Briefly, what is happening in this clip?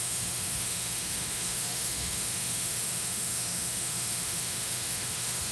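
Pressure washer jet spraying steadily onto a carpeted floor mat, a constant hiss of water, with the machine's steady low hum running underneath.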